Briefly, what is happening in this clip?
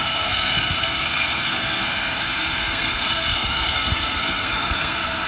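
Motor-driven capstan winch running steadily as it hauls rope, hoisting a load up a tower.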